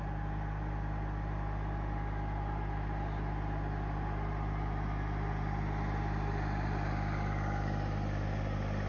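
Kubota compact tractor's diesel engine running steadily, with a steady whine over its low drone.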